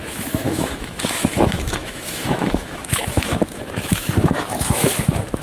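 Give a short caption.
Footsteps crunching through snow and dry grass: a steady run of short, irregular crunches as someone walks.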